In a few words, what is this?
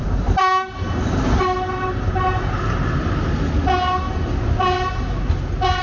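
train horn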